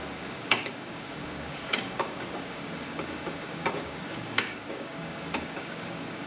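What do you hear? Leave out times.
Metal-on-metal clicks and scraping as a tool works the snap ring that holds the rear band drum out of its groove inside an A500 automatic transmission case.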